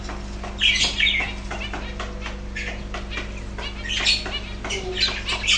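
Pet budgerigars chirping and chattering in short, scattered high calls, with louder squawks about a second in and again over the last two seconds.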